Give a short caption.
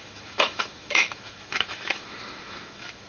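Thin laser-cut MDF parts being handled and dry-fitted together on a cutting mat.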